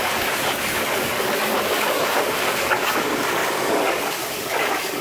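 Pressure-washer lance spraying a high-pressure water jet onto the mud-caked chassis and mudguard of a small dump truck: a steady spray noise.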